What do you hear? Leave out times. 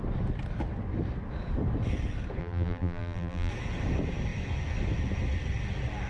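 Wind buffeting the microphone of a moving camera with a cyclist: a heavy, continuous low rumble with hiss above it. The rider's hard breathing after a maximum effort comes through under the wind.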